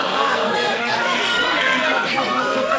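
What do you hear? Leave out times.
Many voices talking over one another in a steady babble of chatter, with no single voice clear enough to make out.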